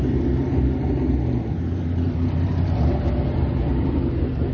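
Cadillac DPi prototype race car's V8 engine running at low revs as the car crawls past close by, loud and steady. Its note drops slightly about one and a half seconds in.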